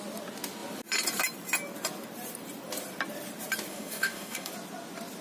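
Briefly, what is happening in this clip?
Light metallic clicks and clinks of parts and hand tools being handled around the oil filter housing of a Mercedes OM651 engine, coming in small clusters over a steady background noise.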